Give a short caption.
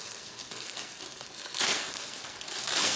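Clear plastic bag crinkling and rustling as car floor mats are pulled out of it.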